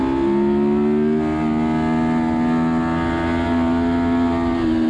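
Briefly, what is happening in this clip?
Honda VFR750 RC24's V4 engine heard onboard at racing speed, revs climbing and falling through the corners, with several sudden jumps in pitch at gear changes.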